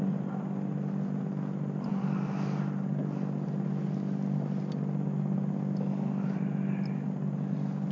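A steady low engine-like drone, with two brief higher sounds over it, the second rising in pitch.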